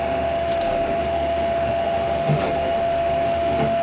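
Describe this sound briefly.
Steady electrical hum with one constant tone, with a few faint clicks from a trading card being handled in a plastic holder.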